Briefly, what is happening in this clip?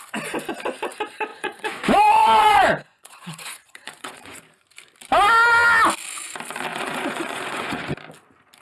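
Men gasping and laughing.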